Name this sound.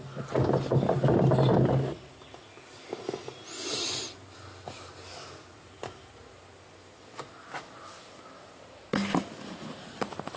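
washing machine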